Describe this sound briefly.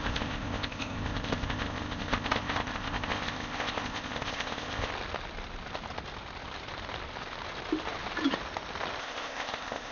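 Heavy rain falling steadily.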